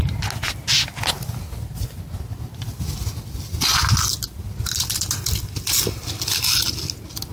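English Mastiff puppy chewing and nosing in the grass: irregular crunching and rustling bursts, the loudest about three and a half seconds in, over a steady low hum.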